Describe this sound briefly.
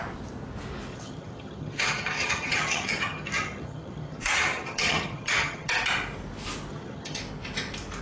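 Clicking and clinking of small bolts, nuts and a tool being fitted and tightened on a CNC table leg's angle gusset and aluminium extrusion frame.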